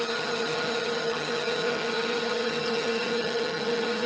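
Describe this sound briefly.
LowRider v3 CNC cutting MDF: a router spinning a single-flute upcut bit at its lowest speed, with a dust-extraction vacuum running through the hose, giving a steady whine and hum.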